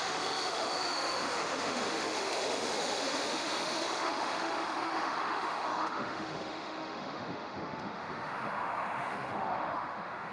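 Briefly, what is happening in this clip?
Airbus A330-300 jet engines on final approach and landing.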